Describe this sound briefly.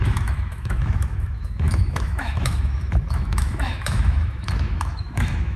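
Table tennis rally: the celluloid-style plastic ball clicking off the rubbers and bouncing on the table in quick, irregular ticks, with one player returning forehand chops. A steady low rumble runs underneath.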